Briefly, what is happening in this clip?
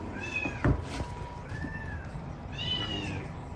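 Kittens mewing over and over in short, high-pitched cries.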